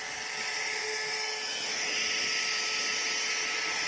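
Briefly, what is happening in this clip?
Handheld electric air blower running steadily: a rush of air with a faint whine, drying refrigerator parts that may have got wet.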